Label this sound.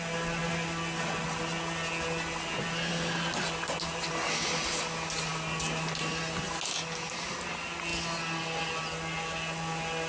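motor hum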